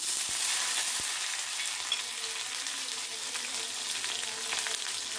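Sliced sambar onions (shallots) dropped into hot sesame oil with popped mustard seeds and urad dal, sizzling at once and going on as a steady crackling fry, easing slightly after the first couple of seconds.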